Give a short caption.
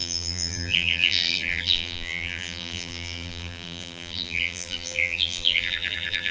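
Several wild birds singing and calling, with a mix of short chirps and quick trills, over a faint steady background hiss.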